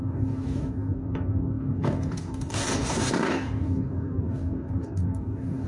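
Cordless drill driving a screw into the lamp's housing in one run of about a second, around two and a half seconds in, after a short knock.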